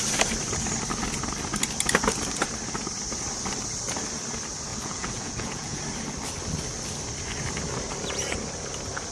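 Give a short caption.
2022 YT Capra full-suspension mountain bike descending a rocky dirt downhill trail: tyres crunching over dirt and rock with the frame and parts rattling.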